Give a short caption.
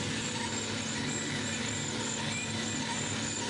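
Motor-driven miniature 4-cylinder DOHC model engine running.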